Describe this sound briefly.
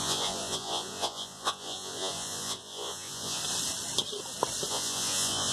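Metal ladle clanking and scraping against a wok as fried rice is stir-fried, with a steady sizzle from the hot wok.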